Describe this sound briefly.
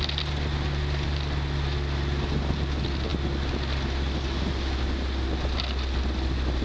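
1998 Mitsubishi Eclipse Spyder GST's turbocharged four-cylinder engine heard from inside the cabin while driving, a steady low drone with road and wind noise.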